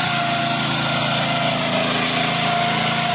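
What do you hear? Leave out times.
The small engine of a Kummucit KM840/14 walk-behind meadow mower running steadily at a constant speed while cutting tall grass.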